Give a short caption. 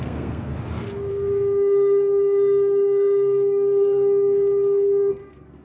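Sightseeing boat's engine running with a low steady rumble.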